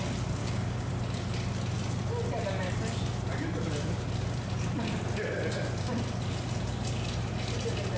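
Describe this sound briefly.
A kitchen tap running steadily into a stainless steel sink, with a steady low hum beneath it.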